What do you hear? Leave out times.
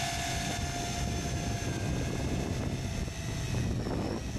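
A camera drone's electric motors and propellers whining steadily, heard close up from the GoPro mounted on it. The whine is several pitches at once that waver up and down now and then, over a low rumble.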